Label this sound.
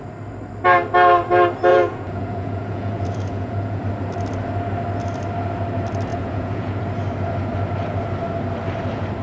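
freight train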